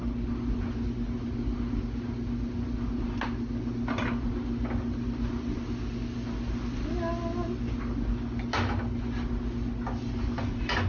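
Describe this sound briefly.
Kitchen handling sounds: a few scattered sharp clinks and knocks of dishes or utensils.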